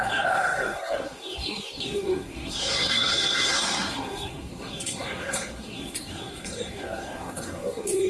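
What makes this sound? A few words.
chicken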